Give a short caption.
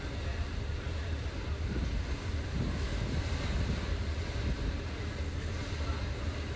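Steady low rumble of a passenger ferry underway.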